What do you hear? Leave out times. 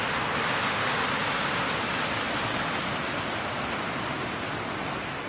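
Roaring Brook's white water rushing over a small rocky waterfall.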